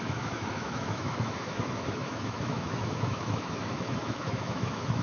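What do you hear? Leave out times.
Steady rush of water falling over a brick wall and splashing into a churning pool below.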